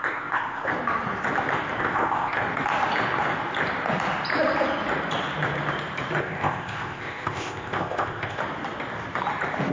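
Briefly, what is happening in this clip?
Table tennis balls clicking off paddles and table tops in quick, irregular succession during rallies, with play at more than one table.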